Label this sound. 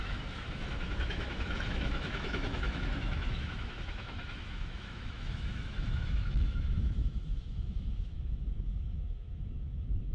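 freight train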